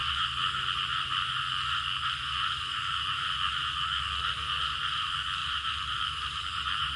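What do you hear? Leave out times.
Dense, steady chorus of many frogs calling, with a faint low rumble underneath.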